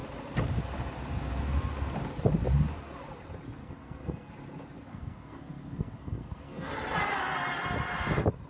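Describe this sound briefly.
A 2000 Dodge Neon's four-cylinder engine working hard as the car pushes heavy wet snow with a homebuilt plow blade, with a rough low rumble and many knocks and thumps.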